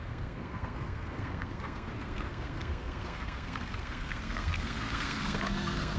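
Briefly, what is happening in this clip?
Wind rumbling on the microphone.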